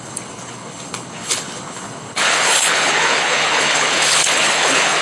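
A few faint clicks from a metal clip being handled on a fishing net, then, about two seconds in, a sudden switch to the steady rushing of a river, with one sharp click about two seconds later.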